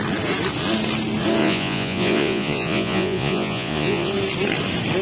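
A field of motocross bikes revving at the starting gate, many engines running together, their pitches rising and falling in short blips.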